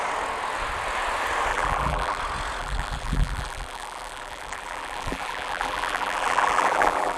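Riding noise from a road bike moving along a street: a steady hiss of wind and tyres that swells twice, with a few low knocks from bumps in the road surface around the middle.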